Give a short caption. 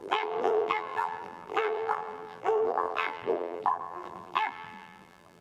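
Small dogs barking and yipping over and over while playing.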